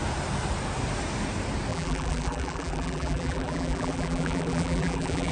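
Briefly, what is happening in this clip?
Steady low rumble of road vehicles.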